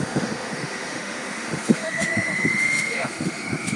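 Model jet turbine engine starting up: a high whine that comes in about halfway through and rises slowly in pitch as it spools up, over steady higher whistling tones. Low voices and handling knocks are close by.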